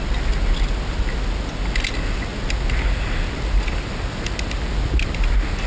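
Climbing carabiners and hardware clicking and clinking as rope is clipped into a rappel anchor: about three sharp clicks with lighter ticks between them. A low wind rumble runs underneath.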